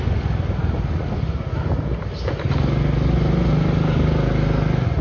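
Honda Biz scooter's single-cylinder four-stroke engine running while riding along a street. The engine note grows steadier and a little louder about halfway through.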